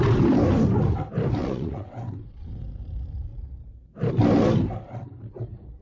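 The Metro-Goldwyn-Mayer logo lion roar: two loud roars in the first two seconds, a quieter stretch, then another loud roar about four seconds in that fades out near the end.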